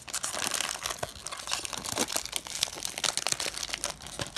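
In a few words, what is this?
booster pack wrapper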